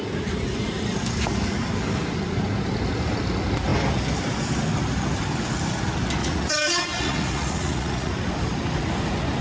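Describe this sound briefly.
Busy street traffic.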